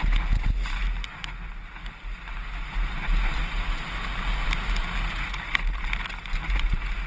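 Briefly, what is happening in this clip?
Wind rushing and buffeting over a GoPro action camera's microphone on a mountain bike descending a rough, wet downhill trail at speed, with frequent rattles and knocks from the bike over the rough ground.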